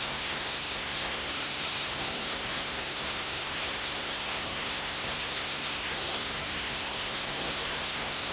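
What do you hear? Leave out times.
Television static.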